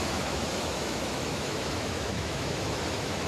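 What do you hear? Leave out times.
Hurricane-force wind and driving rain in a loud, steady rush, buffeting the microphone.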